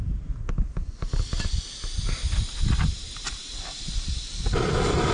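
Safety matches handled and struck on their box with a few sharp scratches and clicks. About four and a half seconds in, a steady gas hiss starts abruptly from the canister camp stove. Low wind rumble on the microphone runs underneath.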